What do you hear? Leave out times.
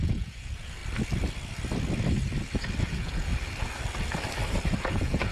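Mountain bike descending a rocky dirt singletrack: wind buffeting the microphone in a steady low rumble, with tyres rolling over dirt and rock and many short knocks and rattles from the bike.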